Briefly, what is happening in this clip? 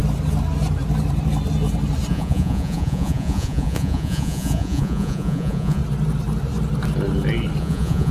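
Twin-turbocharged LS3 V8 in a first-generation Pontiac Firebird idling steadily, with a deep, even exhaust note.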